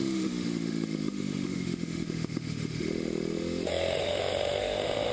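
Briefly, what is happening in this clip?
Kawasaki KLX250SF's single-cylinder four-stroke engine through a Muzzy exhaust, riding at speed with heavy wind on the microphone.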